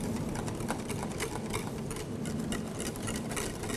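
Wire whisk beating pastry cream in a stainless steel saucepan, the wires ticking rapidly and continuously against the sides and bottom of the pan as the cream is heated to thicken.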